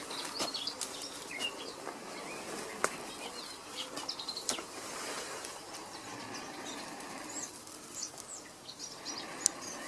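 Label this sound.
blowing on tinder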